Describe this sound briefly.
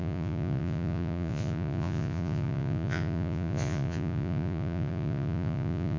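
Steady low machine hum, the kind a kitchen fan or refrigeration unit gives off, with a few faint light clicks scattered through it as grapes are pushed onto wooden toothpicks.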